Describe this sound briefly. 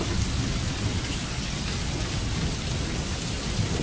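Steady rain falling, with rolling thunder.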